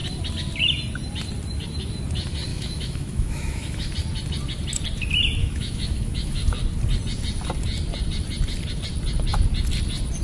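Outdoor birdsong: a fast, evenly repeated run of high chirps that keeps going, with a short, higher call coming back every few seconds, over a steady low rumble.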